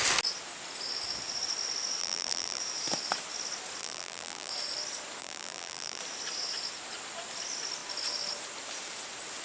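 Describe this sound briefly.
Insects trilling in many short, high-pitched bouts over a faint steady high whine.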